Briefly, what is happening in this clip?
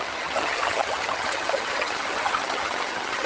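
Shallow, stony stream rushing and gurgling steadily, with salmon splashing as they fight upstream through the riffles.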